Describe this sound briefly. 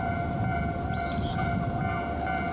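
Japanese level-crossing warning bell ringing steadily and repeatedly while a JR Kiha 40-series diesel railcar approaches.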